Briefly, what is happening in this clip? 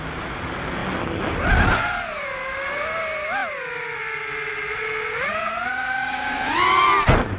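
FPV quadcopter's brushless motors spinning 5-inch three-blade 5x4.8x3 propellers, a whine whose pitch rises and falls continuously with the throttle, with a few brief louder surges along the way.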